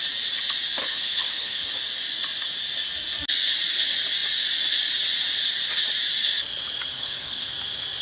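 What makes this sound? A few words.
insects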